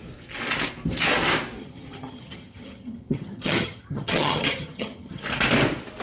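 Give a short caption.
Plastic packing wrap rustling and crinkling as it is handled, in several bursts.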